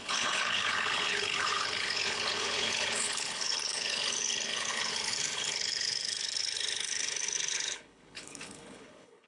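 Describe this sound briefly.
Bowl gouge cutting a spinning square blank of green maple on a wood lathe, an interrupted cut across the corners, with shavings flying.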